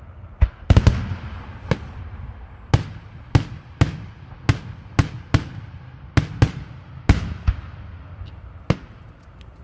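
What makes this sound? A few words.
fireworks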